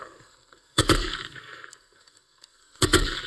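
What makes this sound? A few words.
gunshot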